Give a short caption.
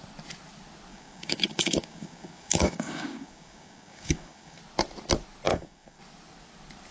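Small screwdriver and metal reel parts clicking and tapping as a screw is driven into a Daiwa Tatula CT baitcasting reel's side plate: a scattering of sharp clicks.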